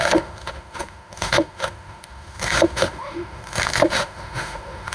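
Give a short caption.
Kitchen knife chopping lettuce on a wooden cutting board.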